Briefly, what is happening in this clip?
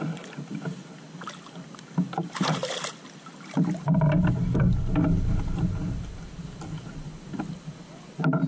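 Water sloshing and splashing against a small outrigger boat's hull, with scattered knocks.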